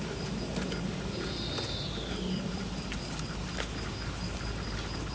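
Insects chirping steadily in the grass, a rapid pulsing high chirp over a thin high hiss. A brief rustle at the very start, and a single whistle falling in pitch about one and a half seconds in.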